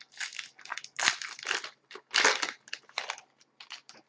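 Wrapper of a 2011-12 Panini Contenders hockey card pack crinkling by hand as the pack is opened: a run of short, irregular rustles that stop about four seconds in.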